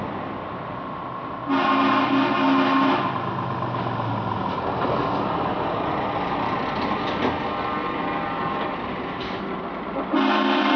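Trucks driving past with diesel engines running and tyres on the road. About one and a half seconds in, a multi-tone truck air horn sounds for about a second and a half. Near the end a louder air horn starts and holds.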